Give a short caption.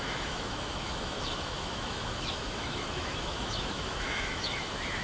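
Outdoor town ambience: a steady background rumble with short, high bird chirps scattered throughout and a few brief, somewhat lower calls.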